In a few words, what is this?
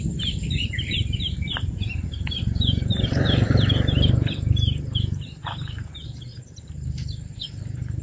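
birds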